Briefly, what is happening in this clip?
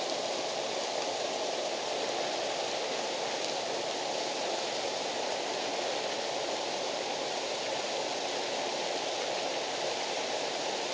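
Waterfall running, a steady, unbroken rush of water.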